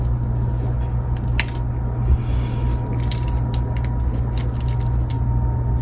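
Scattered small clicks and crackles of fingers working an African violet over a plastic tray, snapping off its lower leaves and crumbling potting soil from the root ball, with one sharper click about one and a half seconds in. A steady low hum runs underneath.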